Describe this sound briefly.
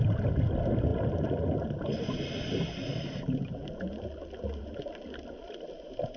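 Scuba regulator breathing heard underwater.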